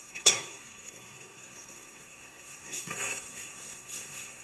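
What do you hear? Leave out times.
Shredded chicken being stirred into an ají amarillo base frying in a metal pot.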